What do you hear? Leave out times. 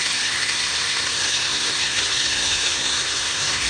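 Electric power tool running on metal: a steady motor whine over a loud hiss. The pitch sags briefly as the tool is loaded and recovers.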